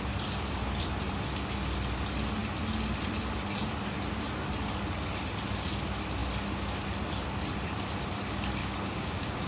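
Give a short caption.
Steady low electrical hum over even room noise, with a few faint scattered ticks and clicks.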